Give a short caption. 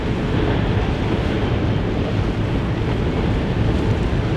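Steady wind noise on the microphone, a continuous low rumble with no distinct events.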